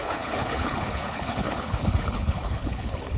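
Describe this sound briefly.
Water swishing and lapping against hulls gliding through calm water, with a low wind rumble on the microphone.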